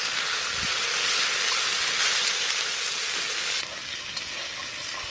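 Ground chili-spice paste sizzling in hot oil with sliced onions in an iron kadai, a loud, even hiss. About four seconds in it drops suddenly to a quieter frying sizzle as the paste is stirred with a spatula.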